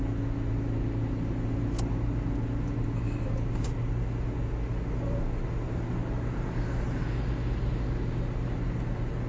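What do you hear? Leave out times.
Steady engine hum and tyre and road noise heard inside a car's cabin while cruising at motorway speed.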